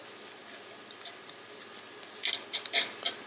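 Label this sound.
knitting needles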